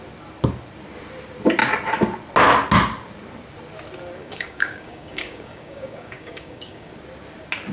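Eggs being cracked and separated into a glass bowl: scattered light clicks and taps, the loudest a pair of sharp knocks close together about two and a half seconds in.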